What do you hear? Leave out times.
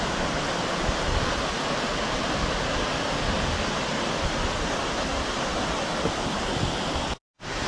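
Steady, dense rush of a large waterfall.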